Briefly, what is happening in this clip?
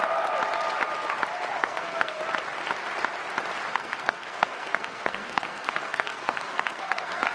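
Concert audience applauding, steady and sustained, with a few voices calling out from the crowd.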